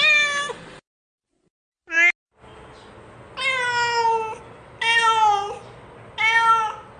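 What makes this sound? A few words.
cat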